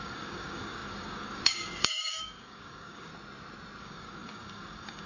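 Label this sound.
cooking pot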